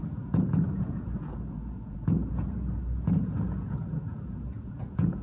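Fireworks shells bursting at a distance: about six sharp bangs at irregular intervals, two of them in quick pairs, over a steady low rumble.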